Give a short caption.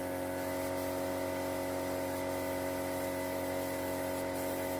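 Compressed-air spray gun hissing steadily as paint is sprayed, over the continuous hum of the air compressor that feeds it.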